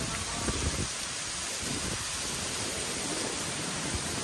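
Heavy thunderstorm downpour: a steady hiss of rain falling on pavement, parked cars and trees.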